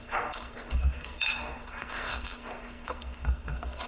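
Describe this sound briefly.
A metal fork stabbing again and again into the firm rind of a raw spaghetti squash: a string of short, irregular pokes and scrapes, with a few dull knocks.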